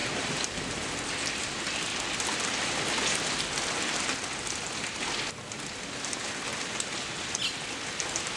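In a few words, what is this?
rain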